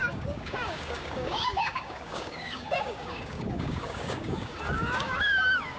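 Busy swimming-pool ambience: many children's and adults' voices overlapping, with water splashing. Near the end a long, high-pitched call rings out above the rest.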